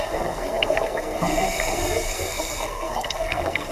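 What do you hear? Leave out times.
Underwater sound of scuba diving, muffled: a diver's regulator and its exhaled bubbles gurgling and rushing steadily.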